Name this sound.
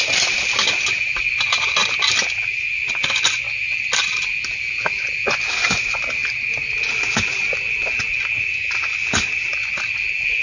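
hoe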